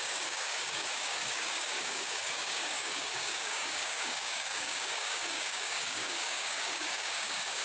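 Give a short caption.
A small waterfall spilling over rocks into a stream: a steady rushing hiss of water.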